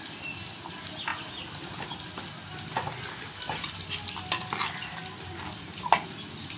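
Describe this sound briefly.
Steel ladle stirring simmering chicken gravy in a clay pot, scraping and clicking against the pot over a steady bubbling.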